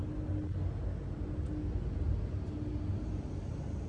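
Motor vehicle engine running close by: a steady low rumble with a hum that comes and goes.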